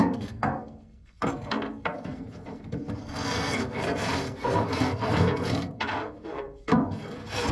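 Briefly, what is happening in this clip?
Metal scraping tool rasping against the inside of a solid-fuel central-heating boiler, scraping off built-up ash, in long back-and-forth stretches.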